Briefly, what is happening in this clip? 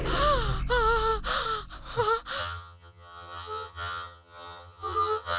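A wounded woman gasping and moaning in pain: a run of short, breathy cries with wavering pitch, broken by brief pauses.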